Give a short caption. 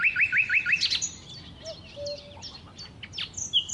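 Common nightingale singing.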